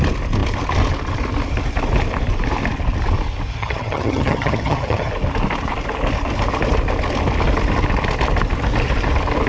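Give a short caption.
Mountain bike descending a dirt trail at speed: wind buffeting the microphone, with the tyres rolling and crunching over dirt and rock.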